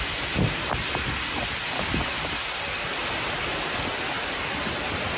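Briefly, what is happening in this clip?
Heavy rain falling steadily, an even hiss.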